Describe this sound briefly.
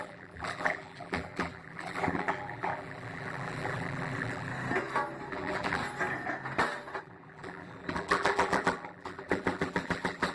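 Backhoe-mounted hydraulic breaker hammer on a concrete road.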